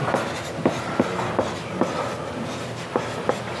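Chalk writing on a blackboard: a run of faint, sharp, irregularly spaced taps as strokes are written.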